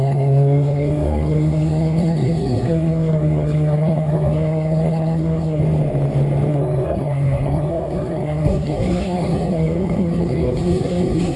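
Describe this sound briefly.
Peugeot 207 race car engine heard from inside the cabin, running hard at speed on the circuit. The pitch climbs slowly.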